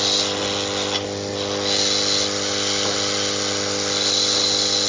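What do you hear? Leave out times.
Hot air gun running steadily: a motor hum with a constant rush of blown air. It is blowing on the plastic body of an e-rickshaw charging socket to soften it so the pins can be pulled out.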